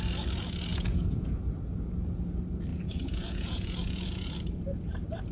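Fishing reel being cranked in while a hooked gar is fought, a mechanical whirring heard in two stretches, at the start and again from about three seconds in, over steady wind rumble and a low, steady hum.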